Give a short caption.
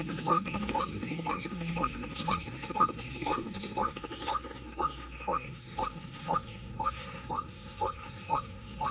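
White-breasted waterhen (ruak-ruak) calling.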